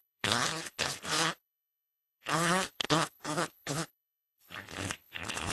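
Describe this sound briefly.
A woman's voice making wavering, warbling squeals in several bursts with short gaps between them, the pitch wobbling rapidly up and down.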